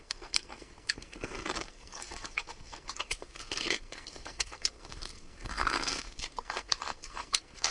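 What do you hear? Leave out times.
Close-miked wet eating sounds: sucking and slurping marrow from a braised beef bone, with chewing, biting and many lip smacks making a dense run of wet clicks.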